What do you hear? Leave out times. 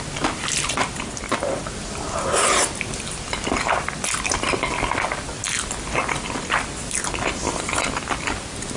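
Close-miked eating sounds of a person chewing jajangmyeon noodles in black bean sauce: many short, sharp wet clicks and crunches.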